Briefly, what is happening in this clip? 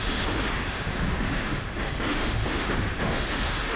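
Boxing sparring.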